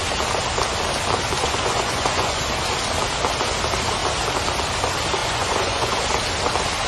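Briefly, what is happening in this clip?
Steady rain falling on a wet asphalt street and lawns, an even, unchanging hiss of drops with no let-up.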